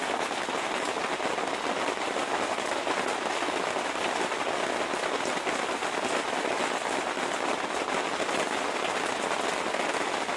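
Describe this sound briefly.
Steady rain falling on lake water and a wooden deck: an even hiss dotted with a dense patter of individual drops.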